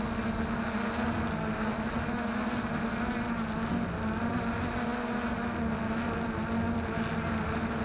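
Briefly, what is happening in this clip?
FreeX Skyview quadcopter's motors and propellers running in flight, heard close up from the onboard camera: a steady, loud buzzing hum whose pitch wavers slightly as the throttle shifts.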